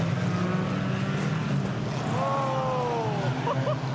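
Banger racing cars' engines running together in a steady low drone. About two seconds in, a pitched sound rises briefly and then falls away over a second.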